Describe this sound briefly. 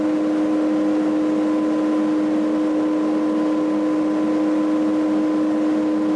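Fan-driven fogging machine running with a steady electric hum made of several held tones.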